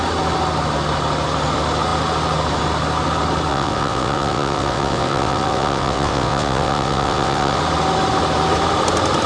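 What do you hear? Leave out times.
Off-road vehicle's engine running steadily at low speed while crawling up a dirt trail, its pitch shifting up and down a few times.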